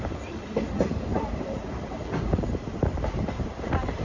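Oigawa Railway steam train rolling along the track, heard from aboard: a steady low rumble with irregular clacks and knocks of the wheels over the rails.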